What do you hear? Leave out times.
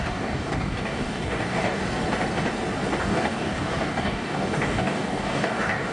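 TEMU2000 Puyuma tilting electric train passing over a level crossing.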